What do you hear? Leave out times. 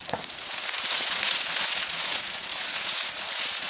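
Eggplant pieces sizzling as they fry in hot oil in a nonstick pan.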